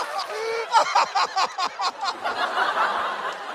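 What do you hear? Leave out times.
Studio audience laughing.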